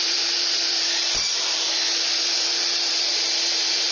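Makita LH1201FL table/mitre saw running steadily at speed, a loud even whine and hiss, with one short knock about one and a half seconds in.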